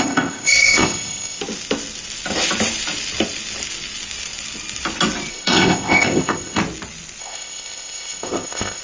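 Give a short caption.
Diced sweet potato and apple sizzling in a frying pan, stirred with a metal spoon that scrapes and knocks against the pan.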